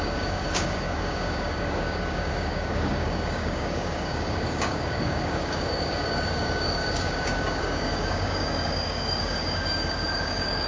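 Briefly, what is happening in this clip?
Ex-Cedar Bay GP45 diesel locomotive running light at low speed onto a turntable.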